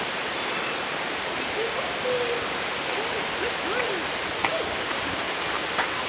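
A dog, likely the golden retriever, giving faint, short, high whines over steady outdoor background noise. The whines come in a quick run of several about halfway through, then a few rising whines near the end.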